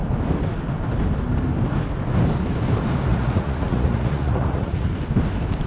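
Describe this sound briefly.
Wind buffeting the microphone of a camera worn by a rider moving along on an electric scooter: a dense, steady low rumble.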